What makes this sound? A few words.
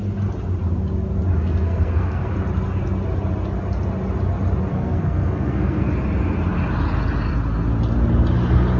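vehicle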